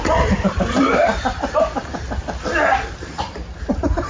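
Men coughing and making wordless vocal noises of disgust as they try to eat surströmming (fermented herring), with one louder cry about three seconds in.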